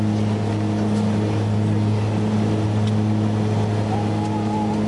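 Steady deep drone of the BAe Jetstream 31's twin Garrett TPE331 turboprop engines and propellers, heard from the cockpit. It is one low hum with evenly spaced higher overtones and a faint thin whine above it, holding level throughout.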